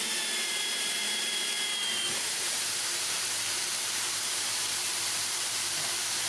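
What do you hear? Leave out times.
Motor-driven wire cup brush spinning and scouring rust off the steel slide of an old adjustable wrench held against it: a steady loud hiss of the bristles over the motor's hum.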